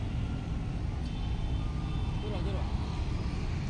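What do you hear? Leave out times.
Steady street traffic noise with background voices.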